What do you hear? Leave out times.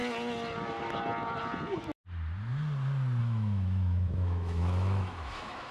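Rally car engines at high revs in three quick clips, the pitch climbing and falling repeatedly with throttle and gear changes.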